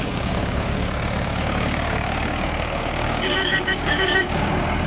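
Mahindra 575 DI tractor's diesel engine running with a fast, low beat as the tractor hauls a loaded sugarcane trolley past at close range.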